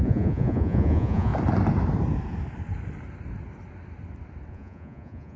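Low rumble and rapid knocking of a freight train moving away past the crossing, fading sharply about two seconds in, with wind buffeting the microphone.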